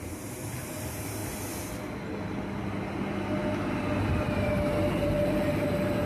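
CFL class 2300 (Stadler KISS) double-deck electric multiple unit running along the platform, its rumble and steady electric whine growing louder as it comes past.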